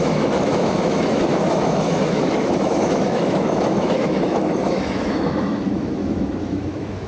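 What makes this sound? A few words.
train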